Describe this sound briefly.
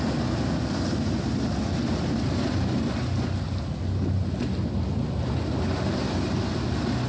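Wind buffeting the microphone over choppy sea water washing against a concrete seawall, with a steady low hum underneath.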